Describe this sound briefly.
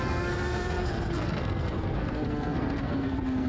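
Kawasaki ZX-10R's inline-four engine at speed on a race track: it revs up through the gears with sudden drops in pitch at each shift, falls away for a long stretch as the bike slows.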